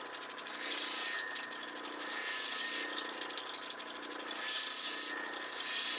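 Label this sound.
grinding wheel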